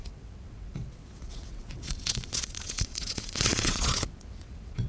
Sound effects > Objects / House appliances
Peeling a tangerine. Suggestion of use: tearing flesh, bones crushing. Recorded with Zoom H2.
fruit, tangerine, peeling